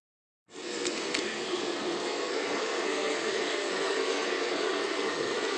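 A shower running: a steady hiss of spraying water that starts under a second in, with two light knocks shortly after it begins.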